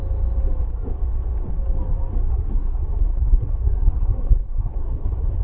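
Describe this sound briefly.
JR 383 series electric train running, heard from inside its front car as it rolls through the station points.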